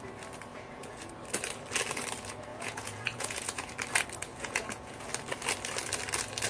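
Plastic snack-bar wrapper crinkling in the hands with irregular small crackles as a chunk is broken off a nut-and-honey bar.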